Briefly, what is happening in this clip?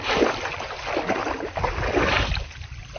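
Repeated splashing and sloshing as a bamboo polo fish trap is plunged over and over into shallow, muddy pond water by someone wading.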